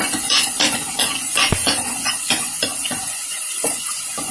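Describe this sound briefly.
Garlic and ginger paste sizzling in a little oil in a nonstick wok, with a steady hiss.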